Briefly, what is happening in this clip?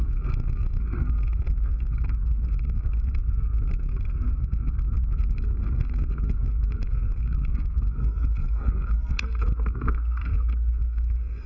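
Mountain bike ridden along a dirt forest singletrack and heard from an action camera worn by the rider: a steady heavy low rumble from wind and trail vibration, with frequent rattles and clicks from the bike over the rough ground.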